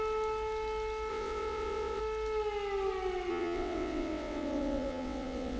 Utena, Lithuania, civil safety sirens
checking alarm system of civil safety. omni mics and fm radio